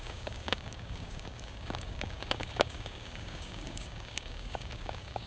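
Steady rain with irregular, close drops tapping sharply. The loudest tap comes just under three seconds in.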